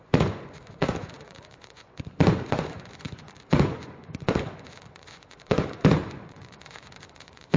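Aerial fireworks shells bursting: a string of about nine sharp bangs at uneven intervals, some in quick pairs, each with a short echoing tail.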